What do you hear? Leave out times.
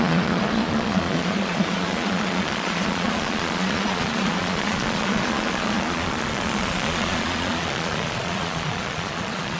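Steady rush of water from a river cascade or waterfall pouring over rock, an even noise with no breaks.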